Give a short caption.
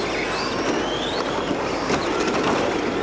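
Several electric radio-controlled model cars racing at once, their motors whining in short rising-and-falling swoops as the throttle is worked, over a steady rumble of wheels rolling on the carpet track.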